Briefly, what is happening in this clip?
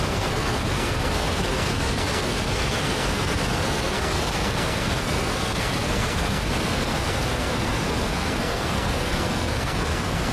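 Creek water pouring over small waterfalls and mossy rock ledges: a steady, full rush of falling water.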